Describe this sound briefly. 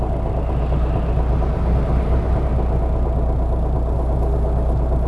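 Nishitetsu city bus diesel engine heard from inside the cabin.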